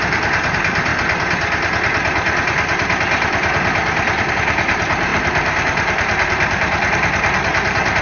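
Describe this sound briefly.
Small diesel engine of a portable concrete mixer running steadily at idle.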